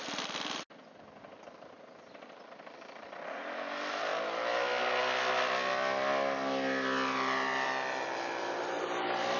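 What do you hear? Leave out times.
Engine of a large radio-controlled model airplane running, throttled down and back up several times. After a sudden cut, a model plane's engine swells and sweeps in pitch as it flies past.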